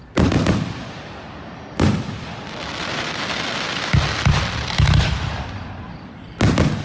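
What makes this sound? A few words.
fireworks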